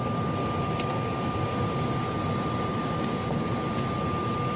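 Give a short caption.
Steady cabin noise inside a Mitsubishi CRJ-900 regional jet on the ground: rushing ventilation air and a low hum under a constant high whine.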